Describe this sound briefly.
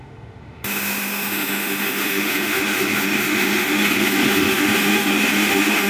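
Maharana mixer grinder's motor running at full speed, grinding coarse granulated sugar into powdered sugar in its steel jar.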